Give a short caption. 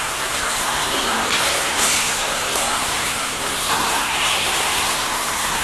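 Water drops falling irregularly into still water in a cave, each drip a sharp click or short pitched plink, over a steady hiss of more dripping and trickling water.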